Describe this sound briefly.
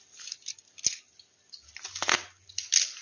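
Black plastic parcel wrapping, bound with clear tape, crinkling and crackling in irregular bursts as hands squeeze and pull at it to open it.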